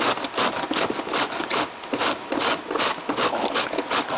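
Green cabbage pushed back and forth over a mandoline slicer's shredding blade: a quick run of rasping strokes, several a second, shredding it fine for slaw.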